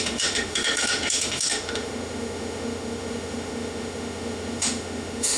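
A metal spoon stirs coffee in a Grosche stovetop espresso pot (moka pot), clinking quickly against the pot's sides for about two seconds. Then only a faint steady hum is left, with two soft clicks near the end.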